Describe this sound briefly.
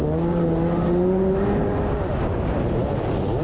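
Two-stroke stand-up jet ski engine running hard, its pitch rising and falling as the throttle is worked, over a rushing noise of water and wind.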